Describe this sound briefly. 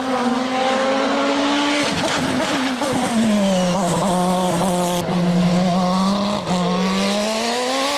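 Osella PA 2000 Turbo race car's turbocharged engine at racing revs, its pitch climbing and dropping again and again through gear changes and braking for bends.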